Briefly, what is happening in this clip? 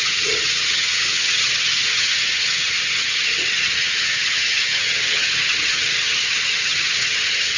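Steady faint hiss of outdoor background noise.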